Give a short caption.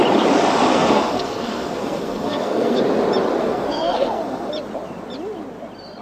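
Sea-cliff and rocky-shore ambience.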